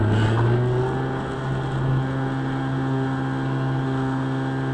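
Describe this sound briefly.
Electric motor and propeller of a HobbyKing MX2 foam RC plane, heard from inside the fuselage, droning at a steady pitch that steps up and down as the throttle changes.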